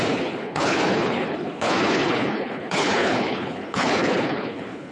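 Five revolver shots fired from horseback at balloon targets, about one a second, each followed by a long echo in the covered arena.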